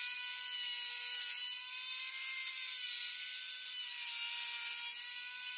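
Micro motor handpiece spinning a Dremel abrasive cutoff wheel at high speed, cutting through a steel utility knife blade: a steady whine with a harsh grinding hiss over it, the pitch wavering slightly as the wheel bites.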